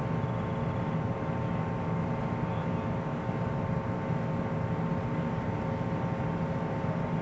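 Distant Delta II rocket in powered flight: a steady low rumble with a faint hum over it.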